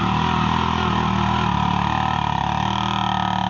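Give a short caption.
Honda Revo 110 cc single-cylinder four-stroke motorcycle engine of a homemade mini truck running under load as the truck drives over rough grass.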